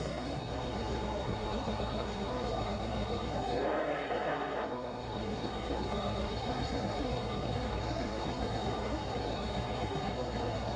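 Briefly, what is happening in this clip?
Amtrak passenger cars rolling past with wheel clicks over the rail joints.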